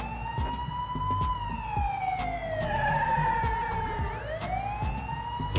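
Police car siren wailing in a slow rise and fall, climbing for about a second and a half and then sinking for about three, before rising again near the end. A beat of short knocks runs underneath.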